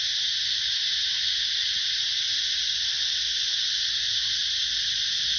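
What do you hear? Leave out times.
Cicadas in chorus: a loud, steady, high-pitched drone that does not let up.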